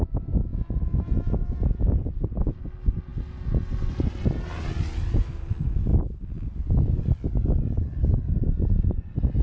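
SAB Goblin 570 electric radio-controlled helicopter flying, its motor and rotor whine rising and falling in pitch as it manoeuvres, with one close pass sweeping up and down about halfway through. Heavy wind buffets the microphone throughout.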